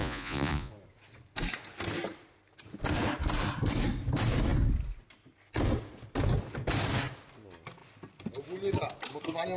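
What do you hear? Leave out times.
Heavy cardboard crate walls being torn and ripped apart, in long rasping tears, with several sharp knocks and heavy thumps against the crate.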